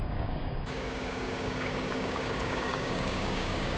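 Car engine running steadily at a slow roll, a low hum with a steady tone. In the first second there is a rougher low rumble, which then gives way to the hum.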